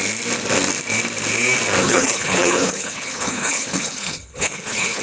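Tramontina AP1000T corded electric string trimmer running, its nylon line whipping through lawn grass. The sound dips briefly near the end.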